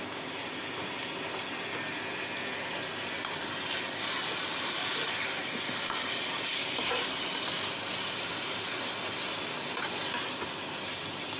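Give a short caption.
Turkey legs and onions sizzling as they brown in a stainless steel pot.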